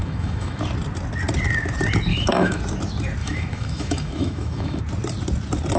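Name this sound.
whisk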